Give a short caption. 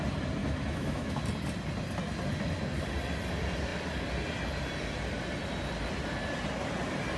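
Freight cars of a long train rolling past on a curve: a steady rumble and clatter of steel wheels on rail, with a thin high-pitched wheel squeal from the flanges grinding on the curved rail coming in at times.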